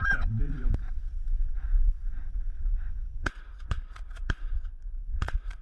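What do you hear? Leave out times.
Shotgun fired at flying geese.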